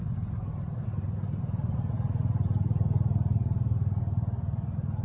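Low, steady engine rumble of a motor vehicle running nearby, growing louder a little past the middle and easing off again.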